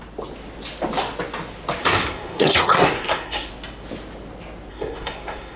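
A door being closed, with two sharp knocks about one and a half and two and a half seconds in, amid lighter clicks.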